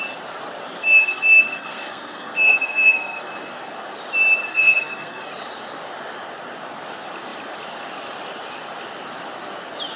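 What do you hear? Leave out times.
Racket-tailed drongo calling.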